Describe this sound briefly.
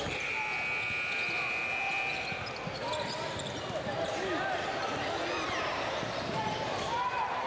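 A basketball bouncing and being dribbled on a hardwood gym floor, amid the chatter of spectators and players echoing in a large hall.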